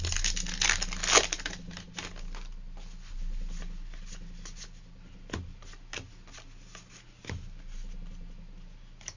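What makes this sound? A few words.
card pack wrapper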